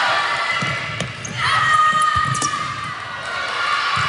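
Volleyball play on a gym court: thuds of the ball being hit and bouncing on the hardwood floor, echoing in the hall, with players calling out.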